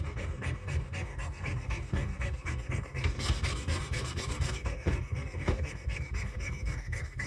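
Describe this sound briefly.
A jeweler's saw blade cutting through a Susan B. Anthony dollar coin by hand, its fine teeth rasping on the metal in rapid, even back-and-forth strokes.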